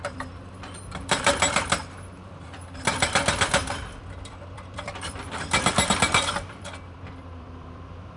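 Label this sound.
hydraulic breaker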